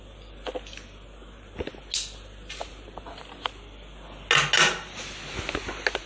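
Metal nail clipper with a clipping catcher clicking as it is handled, its parts snapping together in scattered single clicks, with a quick cluster of louder clicks and taps about two-thirds of the way through.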